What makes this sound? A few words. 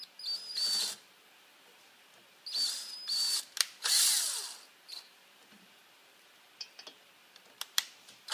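cordless drill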